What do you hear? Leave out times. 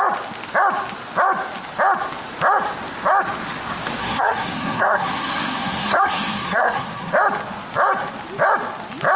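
German Shepherd Dog barking steadily at the blind, in the hold and bark of the Schutzhund/IPO protection phase: the dog has found the hidden helper and is guarding him.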